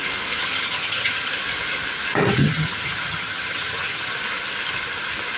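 Chopped red onions sizzling steadily in hot oil in a frying pan, the fine crackle of onions starting to soften. There is a single short knock about two and a half seconds in.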